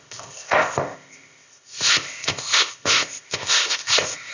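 Bread dough being kneaded by hand on a floured cutting board: dull thumps as it is pushed down and flipped, two about a second in and another at the end, with soft rubbing and patting in between.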